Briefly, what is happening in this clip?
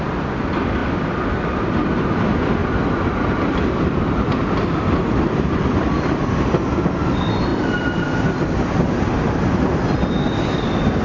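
Bombardier R62A subway train approaching an elevated station: a short horn blast.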